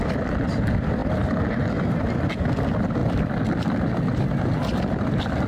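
Loud, steady low rumbling noise with no distinct events, most of it in the low and middle range.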